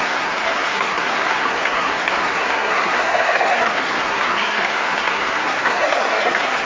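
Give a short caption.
Concert audience applauding steadily.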